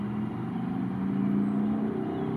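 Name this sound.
bird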